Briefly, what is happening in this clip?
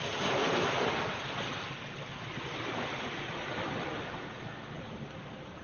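Small waves washing onto a sandy beach, with wind.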